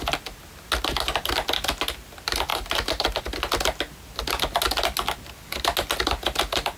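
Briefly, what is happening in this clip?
Typing on a ROYCHE Disney Mickey Mouse retro membrane keyboard with round typewriter-style keycaps.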